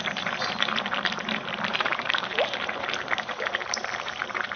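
Potato-and-fish curry (macher jhol) boiling in a metal pan: a steady, dense patter of many small bubbles popping.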